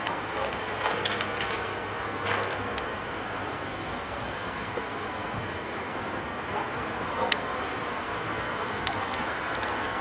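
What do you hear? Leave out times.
Hydraulic excavator's diesel engine running steadily with a constant low hum, over which roof timbers crack, knock and drop as the sorting grab tears at the beams.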